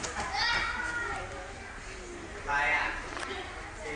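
People's voices in a large hall: two short spoken or called phrases, one about half a second in and another about three seconds in, with a few faint sharp taps.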